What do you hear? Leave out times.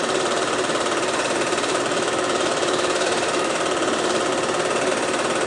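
Film projector running: a steady mechanical whirr and fast clatter.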